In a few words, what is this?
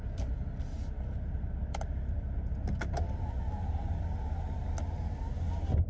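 power window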